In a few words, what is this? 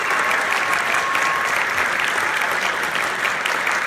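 applause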